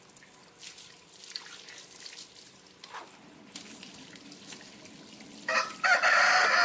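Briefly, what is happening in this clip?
Water running from a tap and splashing on wet concrete, with occasional knocks and splashes as fish are handled.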